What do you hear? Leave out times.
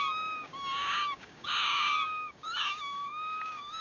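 A rapid series of about ten animal calls, some clear and drawn out at a steady high pitch, others rough and raspy.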